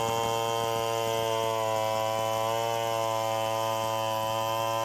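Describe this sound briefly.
Two-stroke chainsaw ripping an Antipolo log lengthwise into boards.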